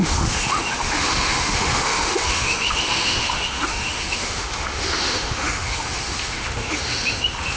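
Swans and mallard ducks crowding on canal water, with short runs of quick, high peeping calls recurring every second or two over a steady wash of light splashing.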